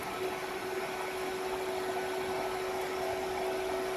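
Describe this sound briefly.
Mikrosha 2000 induction heater running under load, heating a stainless steel tube in its coil.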